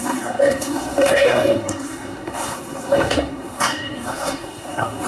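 Diced carrot pieces poured from a steel bowl into a stainless steel mixer-grinder jar, clattering in a few short bursts, the loudest about a second in, over a faint steady hum.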